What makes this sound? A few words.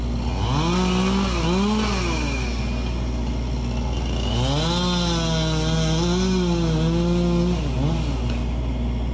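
chainsaw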